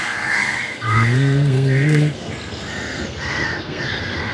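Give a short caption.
Crows cawing repeatedly, with voices in the background.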